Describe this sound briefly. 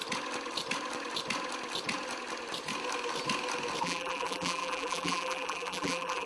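A quarter-scale model Red Wing hit-and-miss gasoline engine running.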